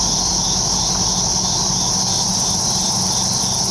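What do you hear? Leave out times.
Chorus of crickets and other night insects.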